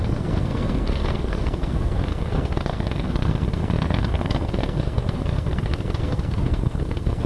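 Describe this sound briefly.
Falcon 9 rocket's nine Merlin engines during ascent, heard from a distance: a steady deep rumble laced with dense crackling.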